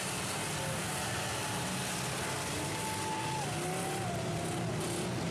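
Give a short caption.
Several demolition derby cars' engines running and revving together, with their pitch repeatedly rising and falling as the drivers push into one another.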